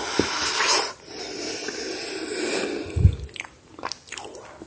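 A person biting into and chewing a giant Hershey's Kiss chocolate close to the microphone. It is faint, with a short cluster of sharp clicks a little after three seconds in.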